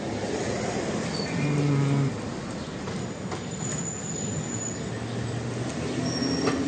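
Steady city street traffic noise: the rumble of passing vehicles, with a short low hum about one and a half seconds in.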